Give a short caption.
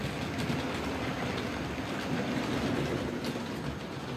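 Model trains running on a model railway layout.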